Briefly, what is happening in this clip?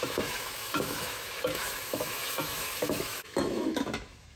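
Chicken drumsticks with onions and garlic sizzling in a pot, with a wooden spoon knocking and scraping against the pot as they are stirred.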